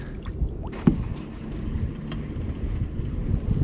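Low, uneven rumble of wind on the microphone as the kayak sits on open water, with one light knock about a second in.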